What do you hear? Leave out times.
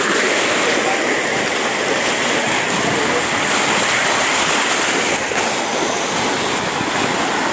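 Small sea waves washing onto a dark pebble beach.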